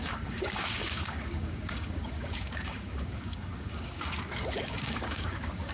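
Marina ambience: a steady low rumble with scattered small clicks and splashes of water lapping against hulls and the pontoon.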